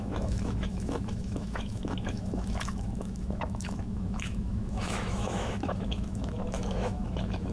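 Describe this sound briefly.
Close-miked chewing and mouth sounds of a person eating bhuna khichuri and chicken curry by hand: a dense run of wet smacks and sharp clicks.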